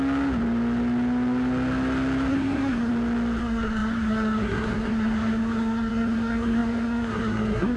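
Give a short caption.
Peugeot 207 S2000 rally car's naturally aspirated two-litre four-cylinder engine driven hard.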